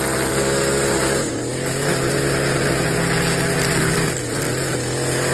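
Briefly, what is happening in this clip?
String trimmer running while cutting grass.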